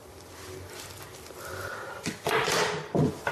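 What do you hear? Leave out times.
Handling noise from a USB cable and plastic packaging being moved about on a table: a few soft clicks.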